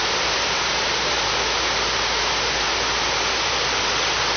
撒固兒瀑布, Hualien City - waterfall
waterfall
Zoom H2n MS+XY +Spatial Audio
Hualien City, Hualien County, Taiwan, 14 December 2016